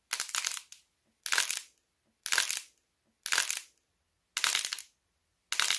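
Hardened light clay crackling and crunching as thumbs press through the dried surface of clay fried-egg models: six short bursts of crackle about a second apart.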